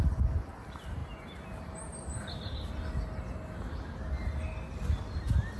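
Outdoor garden ambience with a few faint bird chirps. Low rumbles on the microphone, the loudest right at the start and another about five and a half seconds in.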